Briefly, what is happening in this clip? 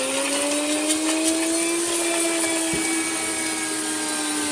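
NutriBullet Select blender motor running, chopping purple onion and garlic in its cup.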